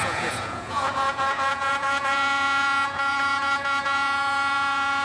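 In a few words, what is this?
horn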